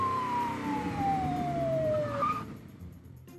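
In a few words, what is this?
siren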